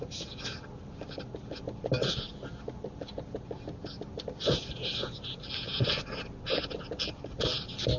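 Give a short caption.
Small objects being handled: light clicks and crinkling.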